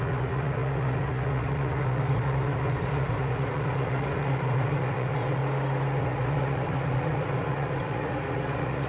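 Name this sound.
boat engine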